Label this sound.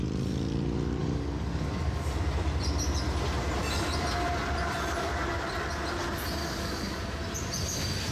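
freight train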